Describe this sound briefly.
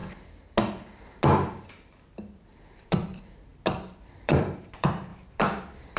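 Carving hatchet chopping into a wooden spoon blank stood on a wooden chopping block.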